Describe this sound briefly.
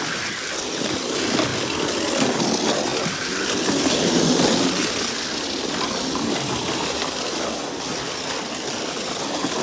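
Tamiya Mini 4WD cars running laps on a track built from plastic board: a buzzing, rattling mechanical noise that swells and fades again and again as the cars pass close by.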